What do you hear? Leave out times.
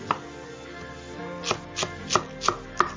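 Kitchen knife chopping on a wooden cutting board: slower cuts through boiled meat.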